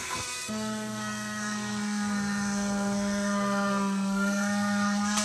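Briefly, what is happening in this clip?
Cordless drill motor whining steadily as it drills into the wooden wall framing.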